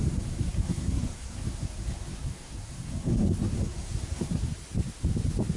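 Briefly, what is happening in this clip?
Wind buffeting the microphone: an irregular low rumble that surges in gusts and drops away between them.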